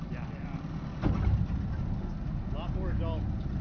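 A boat's motor running with a low, steady rumble as the boat moves on the river, growing louder about a second in.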